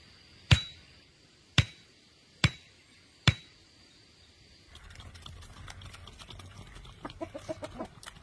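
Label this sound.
knocking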